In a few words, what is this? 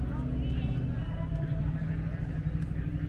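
car engine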